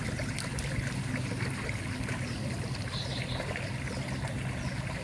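Light rain falling on the creek water and the surrounding leaves: a steady soft hiss flecked with many small drop ticks. A brief high chirp comes in about two and a half seconds in.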